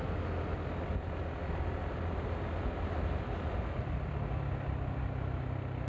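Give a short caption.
Motor scooter being ridden at steady speed: a constant low engine hum under road and wind noise.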